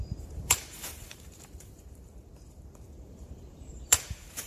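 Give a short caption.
Small hatchet chopping kindling on a wooden stump.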